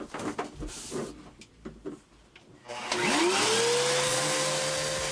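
Electric random orbital sander switched on about three seconds in, its whine rising quickly to a steady pitch, then running as it scuffs a formica surface. Before it starts there are a few light knocks of handling.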